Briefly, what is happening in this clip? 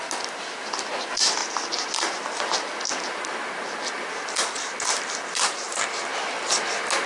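A knife working raw shrimp on a wooden cutting board: irregular sharp clicks and taps.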